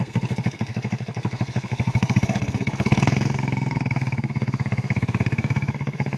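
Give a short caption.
Small motorcycle engine running under way.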